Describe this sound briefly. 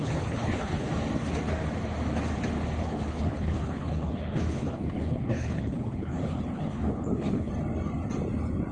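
Pakistan Railways passenger coaches rolling past on a departing train: a steady rumble of wheels on rail, with scattered sharp clicks and clanks over the rail joints.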